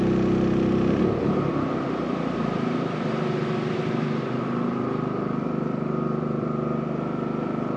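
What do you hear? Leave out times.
Portable generator engine running steadily.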